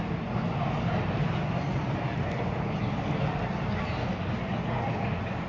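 Congregation chatting in pairs and small groups: a steady hubbub of many overlapping voices, with no single voice standing out.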